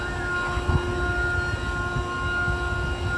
Soundscapes > Urban
electric leaf blower in quad
leaf-blower, electric, general-noise, background-noise